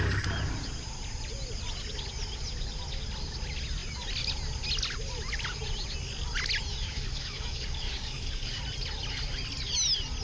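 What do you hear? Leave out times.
Birds chirping.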